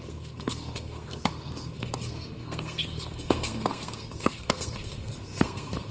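Tennis ball being struck by rackets and bouncing on a hard court during a doubles rally: a series of sharp pops spaced about half a second to a second apart, over a steady low hum.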